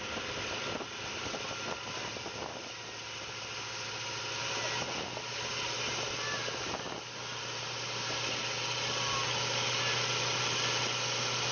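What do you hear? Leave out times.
Pickup truck engines pulling hard against each other in a tug of war.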